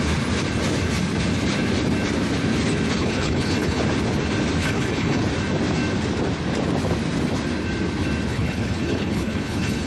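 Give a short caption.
Freight cars of a Canadian National train (boxcars, covered hoppers and tank cars) rolling past.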